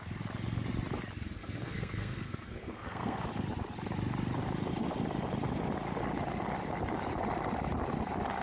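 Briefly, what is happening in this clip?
Motorcycle engine running while riding, mixed with wind rushing over the phone's microphone.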